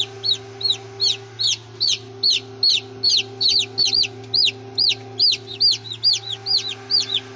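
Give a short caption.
Newly hatched Australorp chicks peeping.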